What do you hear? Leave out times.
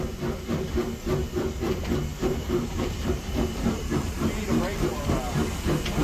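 Cab of a 1916 Baldwin steam locomotive running under way: a steady rhythmic exhaust beat with steam hissing.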